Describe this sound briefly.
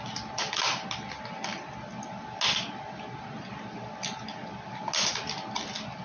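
A plastic battery pack being handled and opened by hand: quiet scattered clicks and crinkles, with a few sharper clicks spread through.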